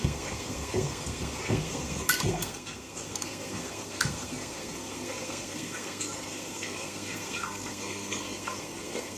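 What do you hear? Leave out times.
Front-loading washing machine mid-wash: the drum turns and water sloshes inside.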